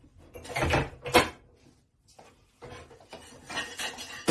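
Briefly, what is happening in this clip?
Dishes and cutlery clinking and knocking together in a kitchen sink during washing up, in irregular sharp clatters.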